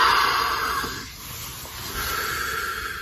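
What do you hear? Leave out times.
A man breathing deeply through his nose into his cupped hands: one long breath that fades away.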